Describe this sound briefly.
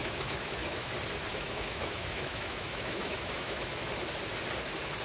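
Steady rain falling in a severe thunderstorm.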